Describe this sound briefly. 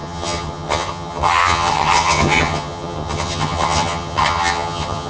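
Hard 3D-printed plastic engine-model parts handled and fitted together: light, scattered clicks and scraping as a piston-and-crankshaft assembly is pushed into two finned plastic cylinders.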